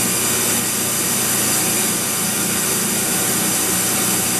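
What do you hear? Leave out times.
A large engine lathe running steadily, its big four-jaw chuck spinning a drive-shaft yoke. A constant electric-motor hum sits under an even mechanical running noise.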